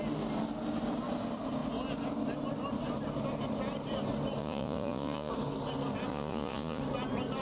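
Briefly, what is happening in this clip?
Many NASCAR stock cars' V8 engines running together through pit stops, a continuous layered drone with pitches that slide as cars pass and pull away.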